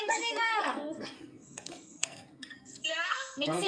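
A high-pitched voice sounds twice, in the first second and again near the end, its pitch falling. In between come a few light clicks of a metal spoon against a glass bowl of whipped dalgona coffee.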